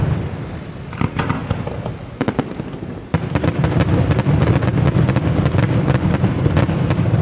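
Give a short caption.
Daytime fireworks display.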